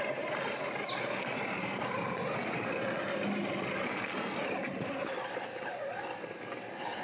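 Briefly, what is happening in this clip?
Small 550-size electric motor and gear drivetrain of a 1/8 scale RC Land Rover Defender crawler whirring as it climbs over rock, with scattered clicks and scrapes of the tyres and chassis on stone.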